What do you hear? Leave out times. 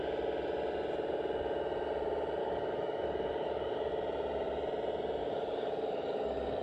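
Steady mechanical hum of radio-controlled construction models at work, a tracked skid-steer loader's drive and hydraulics, with several pitches that drift slowly as the load changes. Deeper low rumbles swell in now and then.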